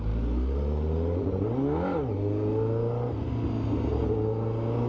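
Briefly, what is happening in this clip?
Honda CBR1000RR-R Fireblade's inline-four engine through an SC Project CRT titanium exhaust with cat-delete headers, running in first gear.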